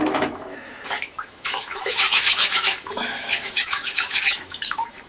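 A small brush scrubbing a wet quartz crystal specimen in quick back-and-forth strokes, mostly from about one to four and a half seconds in, working off the iron-oxide coating left after an oxalic acid soak.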